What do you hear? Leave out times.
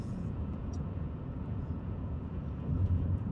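Road noise inside a moving car on a highway.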